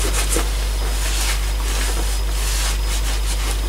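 Cloth rubbing leather oil into an old leather jackboot: a series of soft, irregular wiping strokes over a steady low hum.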